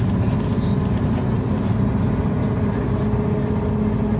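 BKM-321 trolleybus driving, heard from inside the passenger cabin: a steady hum from its electric traction drive over tyre and road noise.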